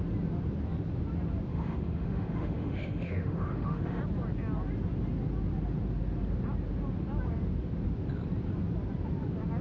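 Steady rumble and low hum of a Boeing 757 heard from inside the aircraft, with faint voices, radio or crew talk, a few seconds in.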